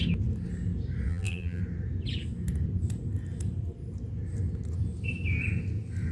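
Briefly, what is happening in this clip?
Indian ringneck parakeets chirping: short, high chirps at irregular intervals throughout, over a steady low rumble.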